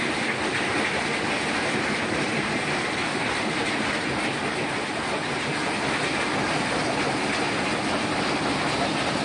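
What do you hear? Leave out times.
Shanbao stone-crushing plant running: the crusher, screen and belt conveyors make a loud, steady din with a fine grain of many small impacts, crushed gravel pouring off the conveyor heads.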